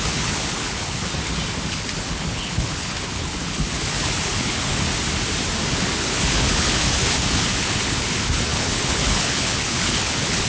Wind in summer reeds beside the water filled quarry pit, New Romney, UK - Wind in summer reeds beside the water filled quarry pit
In the late July the reeds are green and their sound in wind has a lovely softness. As they dry through the autumn and winter it becomes more brittle and hard. The occasional churring in this recording is probably a reed warbler. 26/07/2021
England, United Kingdom, 26 July